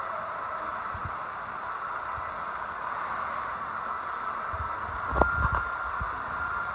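City street traffic: a steady hum of buses and cars, with a few low knocks a little after halfway.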